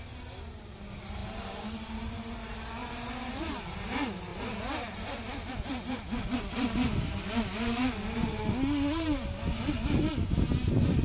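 7-inch FPV quadcopter's motors and propellers buzzing, the pitch swooping up and down as the throttle changes in acro flight. It grows louder as the drone comes closer and is loudest near the end.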